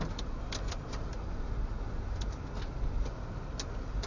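Car cabin while driving in heavy rain: a steady low road and engine rumble, with scattered sharp ticks of raindrops striking the roof and glass.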